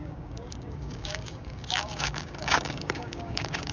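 A 2022 Topps Finest Flashbacks foil trading-card pack being torn open and crinkled in the hands. It makes a run of sharp crackles and rips, busiest in the middle and loudest a little under three seconds in.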